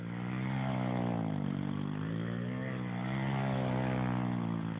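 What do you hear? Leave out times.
Pit bike engine revving hard and held at high revs while the bike spins donuts, its pitch swaying up and down.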